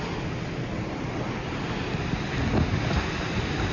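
Inside an R142 subway car as the train pulls out of the station: a steady low rumble of the car starting to roll, with a clunk about three seconds in.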